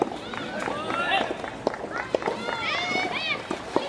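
Several high-pitched voices shouting and calling at a soft tennis match, overlapping, loudest a little past the middle, with a few sharp knocks in between.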